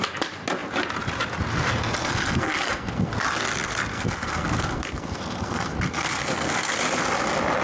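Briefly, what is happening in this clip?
Skateboard wheels rolling on rough concrete pavement.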